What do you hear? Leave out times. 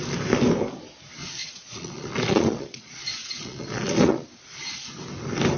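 Dried, crumbly flakes of grated NMZhK laundry soap being crunched and ground under a metal pestle in a metal mortar.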